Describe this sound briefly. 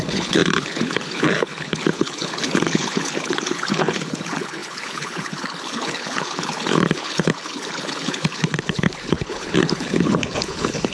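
River water splashing and sloshing as a wooden landing net is dipped and worked in the current to release a brown trout, with many short irregular splashes over the rush of the river.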